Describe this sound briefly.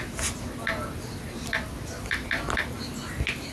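Light, quick taps on a phone's on-screen keyboard as a word is typed: about eighteen short clicks at an uneven typing pace, some in quick runs.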